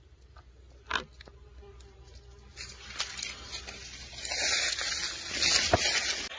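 Rustling and crunching in dry leaf litter that builds from about two seconds in and cuts off abruptly near the end, with a few sharp clicks.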